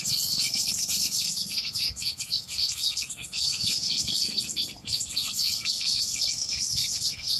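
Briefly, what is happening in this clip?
Bird-lure (pikat) recording of many small birds: a dense, continuous high-pitched chatter of rapid ticks and trills.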